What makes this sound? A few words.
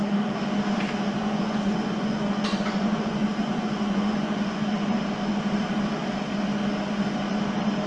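machine hum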